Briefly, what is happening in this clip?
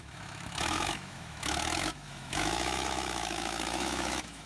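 Diesel tractor engine through a tall vertical exhaust stack, revved hard again and again while the tractor manoeuvres. The revs swell up and fall back in pitch.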